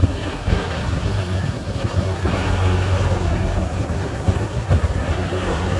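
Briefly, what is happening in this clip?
Inshore fishing boat's engine running steadily as it passes close by, with water rushing and churning in its wake and wind on the microphone.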